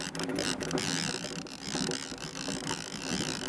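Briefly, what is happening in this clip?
Fishing reel being cranked to bring in a hooked muskie, its gears giving a rapid, continuous ratcheting click under the load of the fish.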